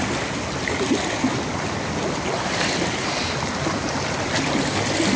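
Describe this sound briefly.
Small lake waves lapping and splashing against the shore, a steady wash of water with irregular little splashes.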